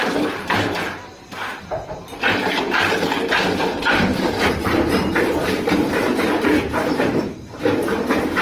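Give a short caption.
Cow being milked by hand: streams of milk squirting into a plastic bucket already partly full of milk, in a steady rhythm of strokes, broken by short pauses a few times.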